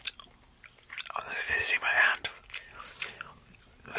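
Close-miked gum chewing: wet mouth clicks and smacks several times a second, with a breathy whisper lasting about a second starting a little over a second in.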